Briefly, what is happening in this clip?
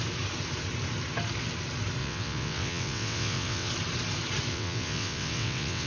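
Chicken, shrimp and pork liver sizzling as they stir-fry on high heat in a steel pan, turned over with a spatula. A steady low hum runs underneath.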